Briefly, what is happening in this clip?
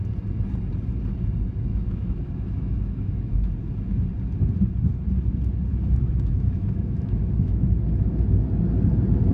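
Boeing 737-900ER's CFM56 engines and rolling gear heard from inside the cabin on the landing rollout just after touchdown.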